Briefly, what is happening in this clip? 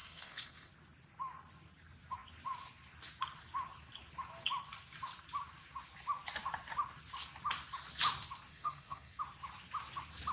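Steady high-pitched insect chorus, with scattered short clicks and rustles.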